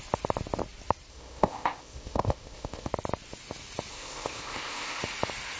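A quick run of sharp clicks and knocks from kitchenware being handled. From about three and a half seconds in comes a steady sizzling hiss as water hits the hot frying pan of diced onions.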